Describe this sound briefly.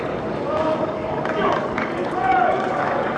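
Several men shouting and calling out over one another during a team drill, with scattered thuds of feet on turf.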